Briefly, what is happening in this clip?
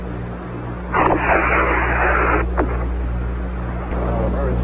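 Mission Control radio loop.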